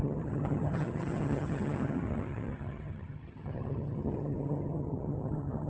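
Small sea waves breaking and washing up a sandy shore: a continuous wash that swells, eases a little past three seconds in, then builds again. Wind rumbles on the microphone underneath.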